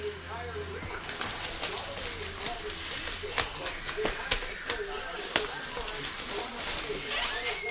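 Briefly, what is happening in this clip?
Clear plastic shrink wrap being peeled and torn off a sealed trading-card box, crinkling and crackling with a few sharp snaps. Faint voices run underneath.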